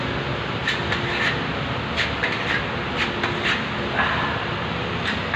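Irregular light clicks and scrapes, about a dozen, from a marble cladding slab being pressed and adjusted by hand at its bottom edge. The sharpest click comes near the end.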